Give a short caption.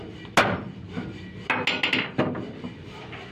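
Sharp knocks of a wooden block struck down onto a radiator water pump's hub: a handful of separate blows.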